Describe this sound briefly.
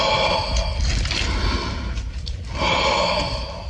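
A man breathing slowly and deeply while immersed to the neck in an ice bath.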